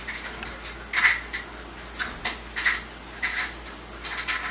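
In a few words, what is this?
dog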